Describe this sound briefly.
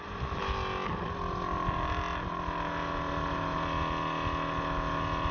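Ferrari F430's 4.3-litre V8, fitted with a new X-pipe exhaust, running hard on a track. Its pitch climbs and falls repeatedly, with sharp breaks as it shifts gears.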